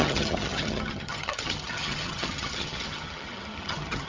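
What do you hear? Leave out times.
Aftermath of an explosion.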